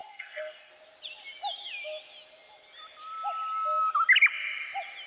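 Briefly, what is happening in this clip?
Several wild birds calling together.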